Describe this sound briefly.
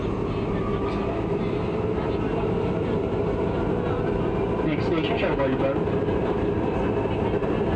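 MRT Line 3 light-rail train heard from inside the carriage as it pulls out of a station.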